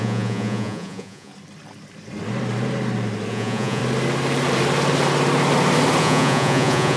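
Engine of a Chevrolet K5 Blazer 4x4 pulling through deep mud. The engine note drops away briefly about one and a half seconds in, then picks up and climbs under throttle. From midway the rushing noise of tyres churning through the mud grows over it.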